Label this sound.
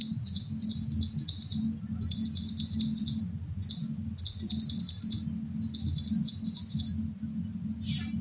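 mouse clicks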